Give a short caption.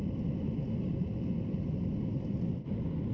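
Inside the cabin of a Boeing 737 MAX during takeoff.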